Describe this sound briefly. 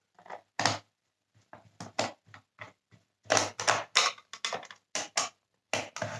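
Plastic parts of a Dyson Cinetic Big Ball's cyclone unit clicking and rattling under the fingers as its small cyclone cones are handled and pressed. The clicks come in dense, irregular clusters with short pauses.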